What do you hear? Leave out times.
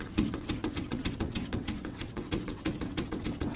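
A cat's paw batting rapidly at a glass door pane.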